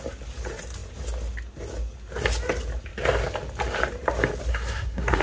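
Hands tossing raw potato sticks with spices in a plastic bowl: irregular soft clacks and rustles of the potato pieces, busier in the second half, over a low rumble.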